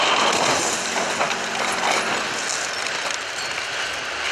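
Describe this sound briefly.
Crash-test car hitting a steel guardrail and concrete barrier.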